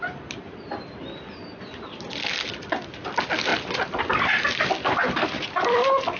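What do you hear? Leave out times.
A flock of domestic hens clucking as they feed on scattered grain, with many short clicks of pecking.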